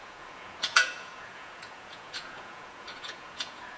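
Scattered sharp metal clicks and ticks of a wrench turning a thread tap as it cuts new threads in a BMW R27's crankcase, the loudest a close pair about half a second in.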